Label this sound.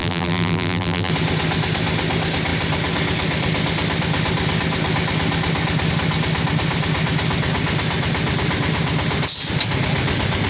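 brick machine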